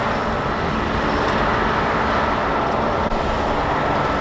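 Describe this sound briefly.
New Holland CR combine harvesters working in standing rapeseed, with their engines, headers and threshing gear running. The result is a steady, even machine noise with a faint steady whine.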